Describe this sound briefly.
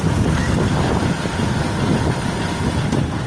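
Car driving along a road.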